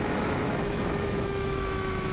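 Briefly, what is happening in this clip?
Honda CBR600RR inline-four with an aftermarket Toce exhaust, accelerating hard through the gears.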